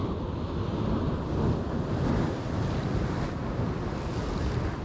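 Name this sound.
ocean waves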